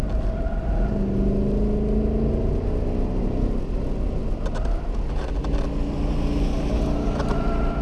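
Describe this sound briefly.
2015 Ford Mustang GT's 5.0-litre V8 heard from inside the cabin under hard track driving, with a heavy low rumble. The engine note climbs and falls in pitch several times as the car accelerates and slows through the gears.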